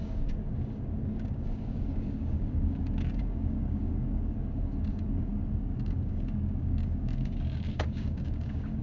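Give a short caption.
Car engine and road noise heard from inside the cabin while driving.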